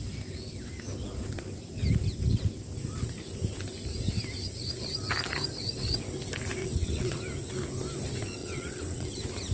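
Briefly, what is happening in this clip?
Several songbirds chirping and calling across the fields in short rising and falling notes.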